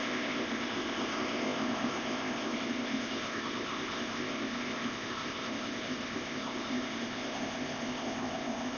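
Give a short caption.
Stand mixer whipping eggs with its wire whisk.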